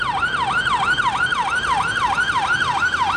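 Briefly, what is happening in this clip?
Steady hiss of rain and wet traffic.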